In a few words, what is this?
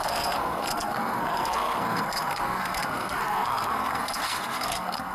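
car jack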